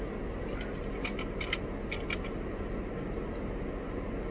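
Steady low hum of a parked car's interior, its engine or air conditioning running, with a few light clicks between about one and two and a half seconds in.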